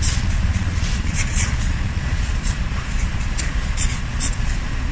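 Felt-tip marker writing on a white board: a series of short, faint scratching strokes as characters are drawn, over a steady low room hum.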